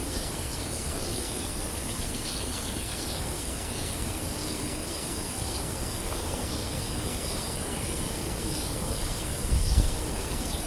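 Calm rural ambience before a storm: birds chirping and a steady high insect buzz. Near the end, a brief low rush of wind hits the microphone.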